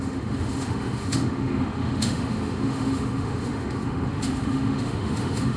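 Close mouth sounds of someone chewing a mouthful of rice with fried anchovy sambal, with small wet clicks scattered through, over a steady low hum.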